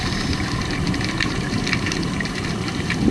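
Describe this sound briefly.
Underwater breathing sound of a scuba diver.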